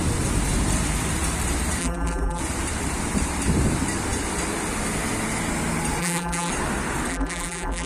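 Street traffic noise: motor vehicle engines running with a steady low hum, and a brief louder bump about three and a half seconds in.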